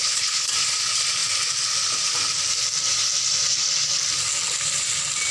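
Sea cucumber pieces sizzling in hot oil in a stainless steel pot, stirred with a metal ladle: a steady frying hiss.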